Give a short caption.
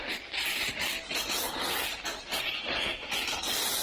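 Footsteps of a dog and a person hurrying through deep, dry beech leaf litter: irregular rustling and crunching of the leaves.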